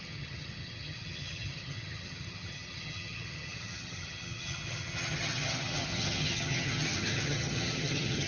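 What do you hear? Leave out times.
Freight train cars rolling past close by.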